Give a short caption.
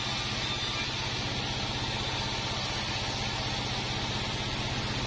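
A 36-inch band sawmill running steadily as a board of wadang timber is fed through the blade and resawn into planks, a constant loud machine sound with no pauses.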